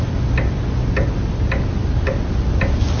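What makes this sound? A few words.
clock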